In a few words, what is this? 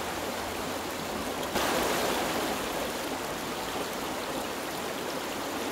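stream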